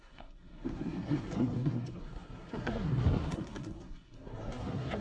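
Kayak hull scraping over a concrete boat ramp as it is shoved down toward the water, in two long grinding scrapes with a short break between them.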